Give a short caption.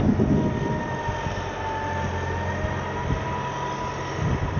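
Volvo EW140C wheeled excavator's diesel engine running steadily with a faint whine.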